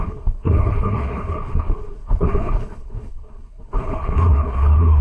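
Electric jet-drive pump of a DIY wooden jet board running, with a wavering whine over churning water and rumble. The sound drops out briefly several times, then the rumble swells about four seconds in as the board gets under way from a slow start.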